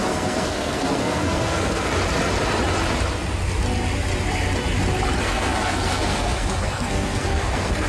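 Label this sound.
sea waves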